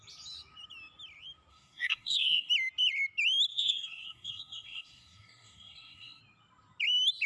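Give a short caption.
Oriental magpie-robin singing.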